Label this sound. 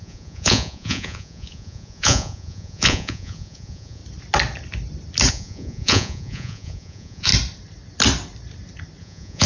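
slime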